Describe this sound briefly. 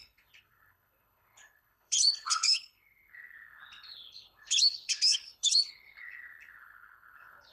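Crimson sunbird calling.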